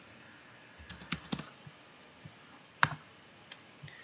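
Computer keyboard keys being tapped: a quick run of about five clicks a second in, then a single sharper click about three seconds in and a fainter one near the end.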